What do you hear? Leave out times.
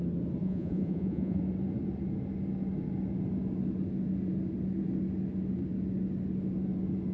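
Boeing 737-800 cabin noise on the ground: a steady low engine hum over airflow rumble.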